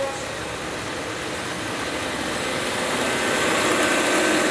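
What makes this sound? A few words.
model locomotive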